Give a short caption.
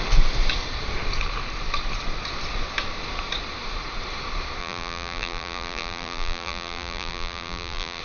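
Irregular sharp ticks and clicks over a steady rush of surf on a rocky shore.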